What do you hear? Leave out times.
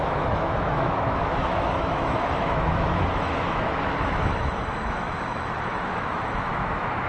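HondaJet HA-420 business jet's two rear-mounted turbofan engines at takeoff power, a steady rushing jet noise through its takeoff roll and lift-off.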